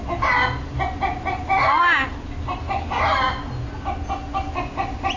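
Common hill myna calling: a run of short, repeated pitched notes, with one loud call that bends up and down in pitch about halfway through.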